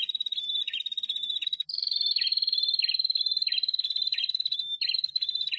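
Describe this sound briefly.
Prinias (prenjak), male and female, calling in a long high trill.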